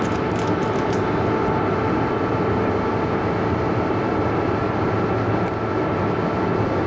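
Loud steady noise with a few constant humming tones running through it. A few light clicks come in the first second, and one more near the end.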